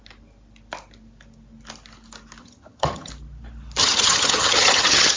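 A few faint clicks, then about four seconds in, loud crinkling of a thin plastic bag as hands rummage in it among small milk cartons.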